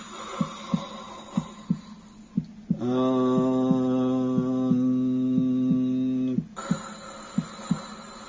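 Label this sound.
heartbeat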